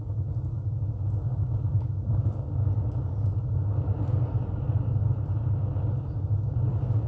Opening up Woodburn door, flame whoosh building